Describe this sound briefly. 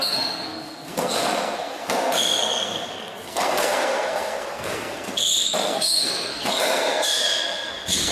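A racketball rally in a squash court.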